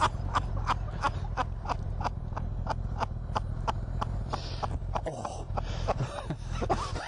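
Motorcycle engine idling with a steady low hum, with a sharp regular ticking about three times a second over it.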